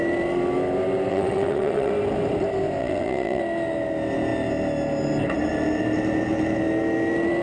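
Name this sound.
race car engine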